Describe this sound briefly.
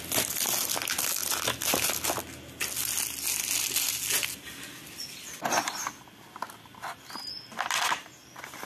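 Cardboard boxes and clear plastic packaging of i12 wireless earbuds being handled and crinkled during unboxing, in irregular bursts of rustling and crackling with quieter gaps between.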